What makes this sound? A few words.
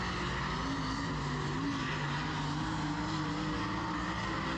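race car engine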